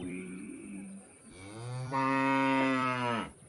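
A cow mooing: a soft low call, then one long loud moo that swells about a second in and stops shortly before the end.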